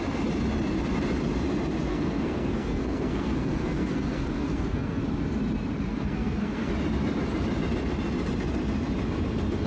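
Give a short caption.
Union Pacific freight train cars rolling past, a steady continuous rumble of steel wheels on rail.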